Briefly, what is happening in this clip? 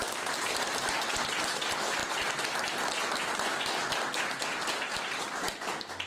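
Audience applauding: many hands clapping together.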